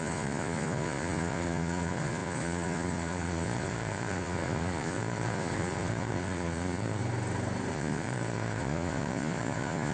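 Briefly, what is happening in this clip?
Rega rescue helicopter running on the ground with its rotors turning: a steady turbine whine over the rotor and engine noise.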